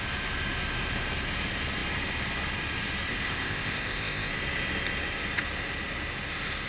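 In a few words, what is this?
helicopter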